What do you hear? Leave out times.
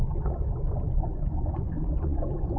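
Muffled underwater ambience: a steady low rumble with gurgling water noise, heard through a submerged camera housing.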